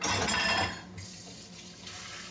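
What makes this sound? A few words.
water tap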